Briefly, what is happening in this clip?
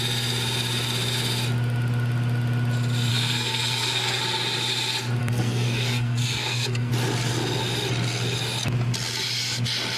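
Jet wood lathe running with a steady motor hum while a carbide turning tool cuts the spinning wood blank, a rough scraping noise that drops out briefly a few times as the tool comes off the wood.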